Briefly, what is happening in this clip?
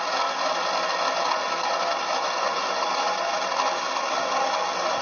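HO scale model railroad turntable running.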